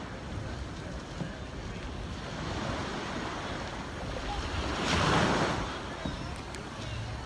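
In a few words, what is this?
waves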